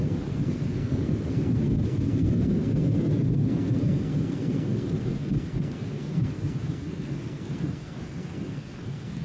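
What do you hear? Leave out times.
Thunderstorm: thunder rumbling over steady rain.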